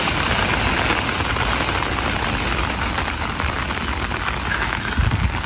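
Heavy rain falling steadily on wet pavement and grass, an even hiss of rain. A brief low thud about five seconds in.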